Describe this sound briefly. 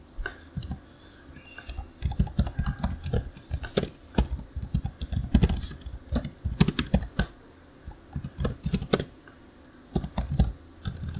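Typing on a membrane computer keyboard.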